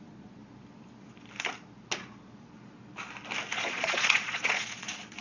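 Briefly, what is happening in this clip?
Packaging being handled: a couple of sharp clicks.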